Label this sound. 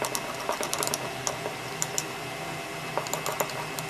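hand tool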